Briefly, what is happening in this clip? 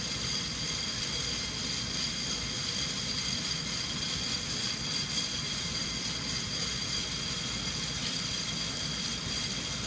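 Sonofresco 1 lb fluid bed coffee roaster running mid-roast: its hot-air blower rushes steadily while the beans churn in the glass roasting chamber.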